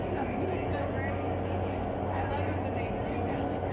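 Indoor skydiving vertical wind tunnel running: a steady rush of air with a low hum, unchanging for the whole stretch, heard through the flight chamber's glass wall while a child flies in the airstream.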